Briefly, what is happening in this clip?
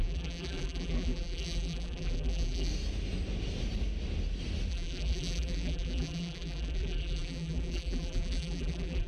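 Freight train cars rolling steadily across a steel girder bridge: a continuous loud rumble and clatter of wheels on rail.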